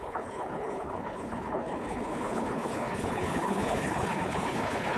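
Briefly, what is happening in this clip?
Container freight train hauled by an electric locomotive approaching and passing.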